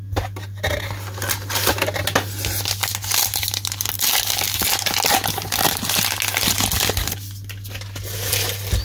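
A foil wrapper of a 2020 Heritage Minor League baseball card pack being torn open and crinkled by hand: a dense run of crackling tears, loudest in the middle, over a low steady hum.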